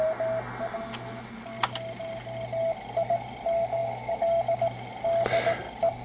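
Morse code (CW) signal received on an ICOM IC-730 HF transceiver: a single steady tone of about 650–700 Hz keyed on and off in dots and dashes, over low band hiss.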